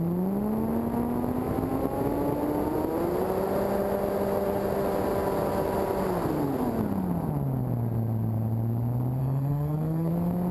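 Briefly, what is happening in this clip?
Electric motor and propeller of an E-flite Carbon-Z Yak 54 RC plane whining as the throttle changes.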